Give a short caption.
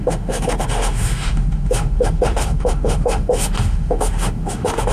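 Felt-tip marker writing letters on the painted steel top of a hot water tank: a quick, steady run of short, faint strokes.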